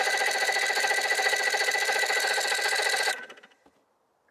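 Electric starter cranking an 85-horsepower outboard motor with a steady rapid churn, without the engine catching, and stopping abruptly a little over three seconds in.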